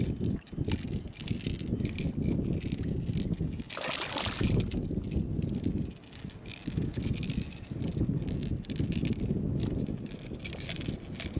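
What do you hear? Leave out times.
Water sloshing and splashing against the side of a kayak as a small striped bass is held at the surface and unhooked, with scattered clicks from handling the fish, lure and lip grippers. Under it runs a steady low rumble of wind on the microphone.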